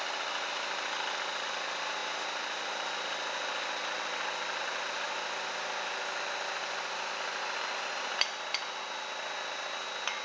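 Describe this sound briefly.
Milling machine running a 2-inch face mill across the top of an aluminium diesel piston: a steady cutting noise over the hum of the VFD-driven spindle motor.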